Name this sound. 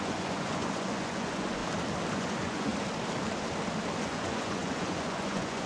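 stream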